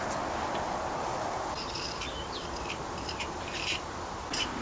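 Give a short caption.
Bricklayer's steel trowel scraping and tapping on mortar and bricks: a handful of short scrapes and clicks, over a steady low background noise.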